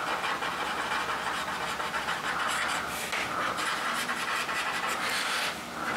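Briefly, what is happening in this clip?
Graphite pencil shading on the journal's paper: soft, uneven scratching and rubbing strokes.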